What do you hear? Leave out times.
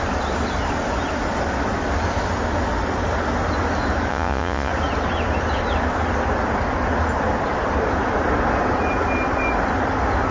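Steady outdoor rushing noise with faint, brief bird chirps now and then.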